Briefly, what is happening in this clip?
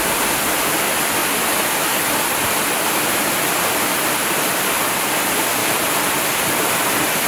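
Waterfall falling onto rocks: a steady, even hiss of rushing water.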